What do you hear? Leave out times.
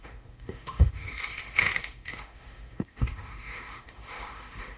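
Chimpanzee biting and chewing watermelon: irregular wet smacking and clicking mouth sounds.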